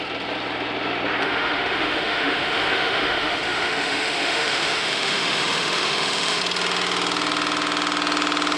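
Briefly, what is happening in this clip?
Milling machine running steadily with a mechanical hum while a long metal strip is worked on its table.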